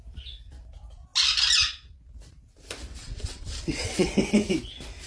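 Pet conure screeching loudly once, about one and a half seconds in, with fainter chirps before it and quieter squawking later.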